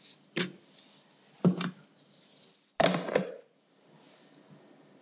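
A clear plastic food container being handled and its lid put on: three knocks with short plastic rattles, the loudest and longest about two and a half seconds in as the lid goes on.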